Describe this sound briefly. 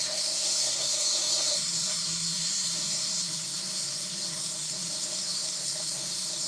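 High-speed spindle of a small CNC milling machine running with a steady high-pitched whine while its cutter machines an aluminium part under coolant.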